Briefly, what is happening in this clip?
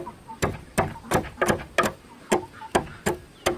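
Machete blade chopping into the edge of a wooden plank, hewing it to shape.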